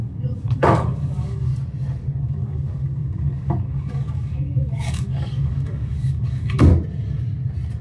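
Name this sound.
knock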